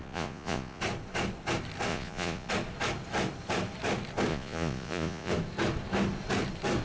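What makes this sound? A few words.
steam locomotive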